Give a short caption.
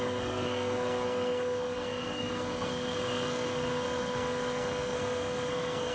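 Spiral freezer refrigeration plant machinery running: a steady drone with several steady whining tones over a rushing noise.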